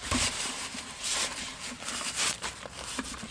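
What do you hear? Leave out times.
A compact gas stove cook system being unpacked: rustling of its fabric stuff sack, with scattered clicks and clinks of the metal pot and stove parts.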